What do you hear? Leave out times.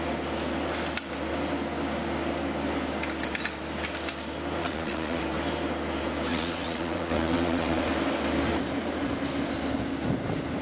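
Forestry harvester's diesel engine and hydraulics running steadily under load, with a steady hum, as the harvester head works a tree; scattered sharp cracks of branches and wood snapping throughout.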